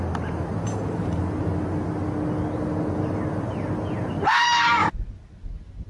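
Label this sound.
fox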